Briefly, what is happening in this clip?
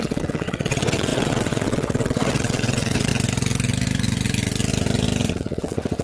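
A small engine running steadily at a low, even pitch.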